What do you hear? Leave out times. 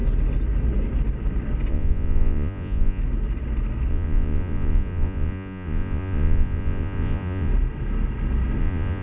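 Zenith CH 701 light aircraft's engine and propeller running steadily while taxiing on a grass strip, heard inside the cockpit as a loud, even drone.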